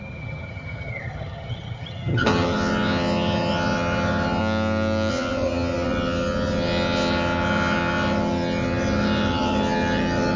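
A cruise ship's horn begins about two seconds in and sounds one long, deep, steady blast that does not let up.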